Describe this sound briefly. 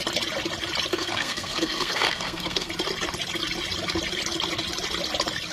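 Water pouring from a spout into a koi pond, steady splashing, mixed with koi thrashing and splashing at the surface as they feed.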